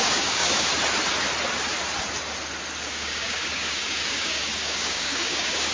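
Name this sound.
surf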